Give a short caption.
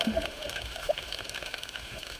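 Underwater sound picked up by a camera held below the surface over a coral reef: a steady wash with a faint hum and a constant crackle of fine clicks, broken by occasional low bumps.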